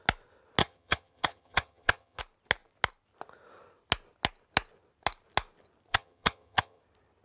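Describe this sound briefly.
Hand carving of tezontle, the porous volcanic stone.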